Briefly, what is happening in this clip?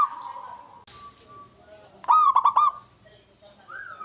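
Local zebra dove (perkutut) cooing.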